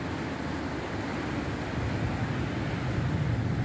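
Heavy rain pouring down: a loud, steady rushing noise that does not let up.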